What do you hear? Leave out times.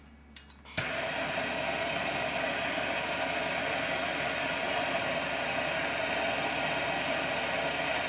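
Handheld gas torch burning with a steady hiss while it heats a copper pipe joint for soldering.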